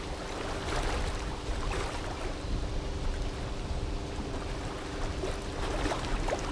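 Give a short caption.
Water splashing and lapping in irregular surges over a steady hum of ship engines, several held tones that do not change.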